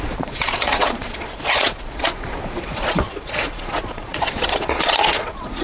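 A hand brushing loose compost off the tops of plastic root-trainer cells: faint, scattered rustling sweeps, the louder ones about one and a half seconds in and again near the end.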